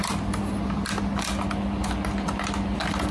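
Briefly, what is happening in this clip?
Irregular plastic clicks and taps from a battery-powered Hitachi electric knife sharpener as its switch is pressed and it is handled, over a faint steady hum. The owner puts its trouble down to loose batteries.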